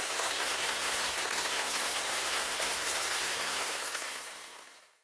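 Floodwater rushing over a submerged low-level bridge: a steady splashing hiss of white water, fading out near the end.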